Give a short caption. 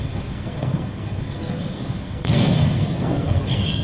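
Volleyball rally on a wooden indoor court: a few sharp smacks of the ball being hit and landing.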